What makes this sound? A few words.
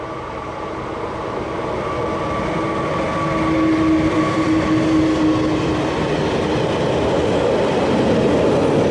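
freight train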